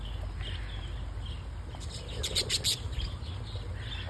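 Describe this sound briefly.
A flock of budgerigars chattering with many short, high chirps while feeding on scattered seed, over a steady low hum.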